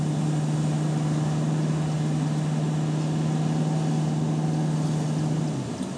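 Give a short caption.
Steady mechanical hum from a car, heard from inside the cabin.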